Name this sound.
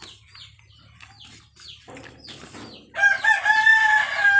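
rooster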